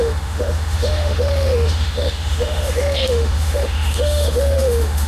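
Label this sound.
pigeon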